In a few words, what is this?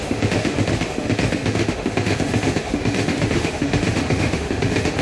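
train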